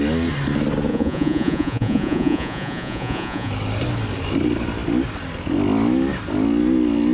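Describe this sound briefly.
KTM off-road dirt bike engine under hard riding, revving up and dropping back over and over as the throttle is opened and closed and the gears change.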